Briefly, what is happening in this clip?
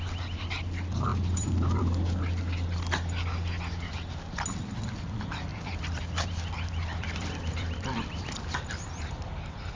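Small dogs play-fighting: a low growl runs through most of it, over short whines and yips and the scuffling of their wrestling.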